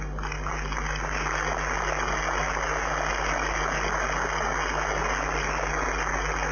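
Crowd applauding: a dense patter of many hands clapping that sets in about half a second in and dies away near the end.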